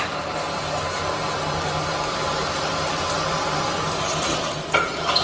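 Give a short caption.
Horizontal double-end tapping machine running while threading a steel rebar coupler.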